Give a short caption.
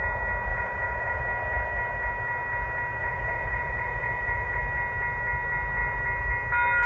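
A railway level-crossing warning bell ringing as the train approaches.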